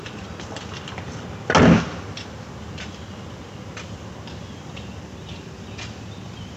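A single loud knock about one and a half seconds in, against faint scattered clicks.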